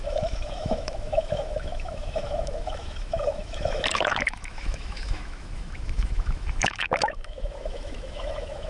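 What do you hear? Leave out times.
Pool water sloshing and gurgling around a camera at and just below the surface, with a steady low rumble.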